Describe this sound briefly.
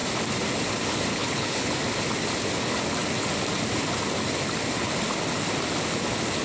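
Shallow stream water rushing over a rock ledge in a small rapid: a steady rush of whitewater.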